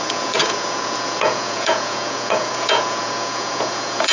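Filter wrench clicking against the hydraulic oil filter as the filter is snugged down a quarter turn: sharp metallic clicks about every half second, then a quick cluster of them near the end.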